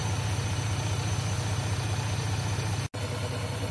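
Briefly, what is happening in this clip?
Navistar A26 inline-six diesel engine idling steadily.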